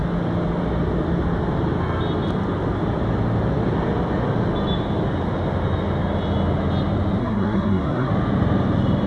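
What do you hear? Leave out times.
Steady rumble of road traffic heard from high above, with a constant low hum running through it and faint high tones coming and going.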